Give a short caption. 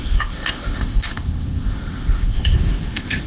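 Irregular metallic clicks and knocks of hand tools and bolts while a pannier rail is fitted to a motorcycle frame.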